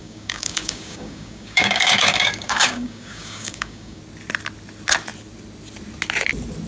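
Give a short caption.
Small plastic glitter tubes and a sequin box handled close up: scattered sharp clicks of caps and plastic.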